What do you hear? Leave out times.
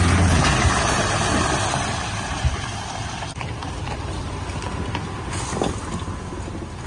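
Vehicles driving on a dirt road. First comes engine and road noise inside a Toyota Tundra's cab.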